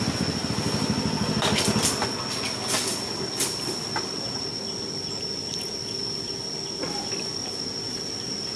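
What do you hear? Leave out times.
A steady high-pitched insect drone, one unbroken tone.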